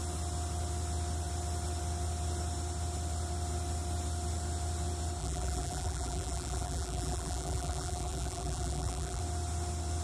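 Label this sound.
diesel locomotive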